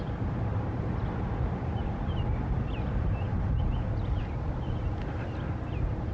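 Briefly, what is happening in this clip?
Steady low rumble of road traffic going past, with short high bird chirps here and there.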